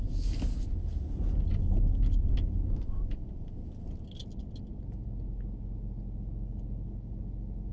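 Low, steady rumble of a car, heard from inside, louder and with scattered light clicks and rattles for the first three seconds or so, then settling to a quieter even rumble.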